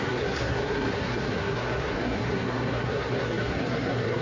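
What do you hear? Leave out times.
Steady machine hum, such as a shop fan or compressor running.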